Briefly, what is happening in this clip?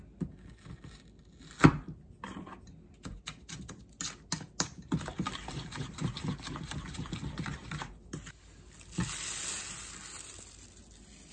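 A wooden spoon stirring a wet marinade in a stainless steel bowl, scraping and clinking against the metal with occasional sharper knocks.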